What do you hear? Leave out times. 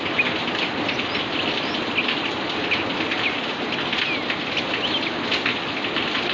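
Steady rain falling on a roof and running off the eaves in a dense, even patter.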